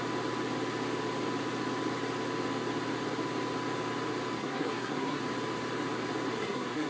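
Vintage 1990s Nautilus ceiling exhaust fan running steadily: a constant rush of air with a thin, steady high tone over it.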